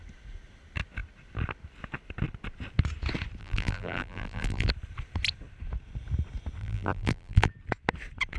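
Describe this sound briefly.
Shallow surf sloshing and splashing around a diver's legs, with many irregular knocks and scrapes from gear and footsteps as the diver wades out and walks over wet seaweed and sand.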